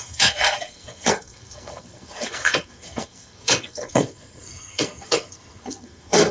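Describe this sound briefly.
Irregular metallic clicks and scrapes of a flathead screwdriver and copper wire against a terminal screw inside a breaker panel.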